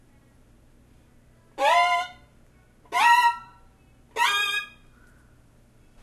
High tritone slides up
Sliding sounds on a high pitched tritone (scary interval). A scary sliding sound, or a curious/confusing sound.
Recorded on a violin using my Tascam Dr-05